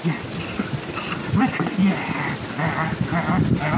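A dog's short, repeated vocal sounds, a string of brief calls through the second half, while it tugs with its handler, with a short spoken 'yeah' about halfway.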